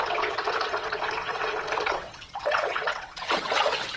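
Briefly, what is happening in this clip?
Water rushing steadily from a bathtub tap.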